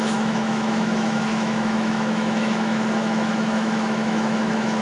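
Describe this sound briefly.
Paint sprayer running steadily while camo paint is sprayed: a constant motor hum over an even hiss of air.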